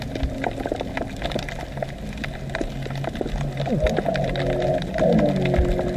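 Underwater ambience heard through a camera housing: a dense, irregular crackle of sharp clicks, over a low droning hum that shifts in pitch between about three and a half and five and a half seconds in.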